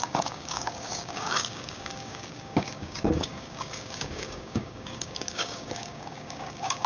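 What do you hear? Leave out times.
Crunchy slime with little crispy bits in it, squeezed and stretched by hand, giving irregular crackling and crunching with scattered sharp clicks.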